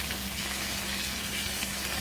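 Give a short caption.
Karaage chicken deep-frying in oil in a pan over a charcoal shichirin.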